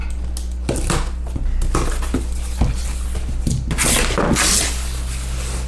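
A cardboard shipping case being opened by hand: packing tape tearing and the cardboard flaps pulled apart, in several short rustling, tearing bursts, the biggest about three and a half seconds in. A brief low hum comes near the end.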